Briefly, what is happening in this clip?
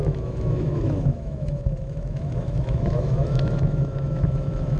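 Radio-controlled car's motor whining, its pitch rising and falling again and again as it speeds up and slows down, over a steady rumble of small wheels rolling on concrete.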